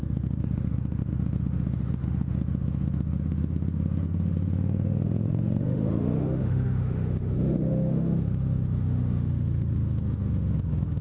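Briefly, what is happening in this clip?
Harley-Davidson V-Rod Muscle's V-twin running through Vance & Hines Competition Series slip-on exhausts while riding slowly in traffic, heard through a microphone inside the rider's helmet.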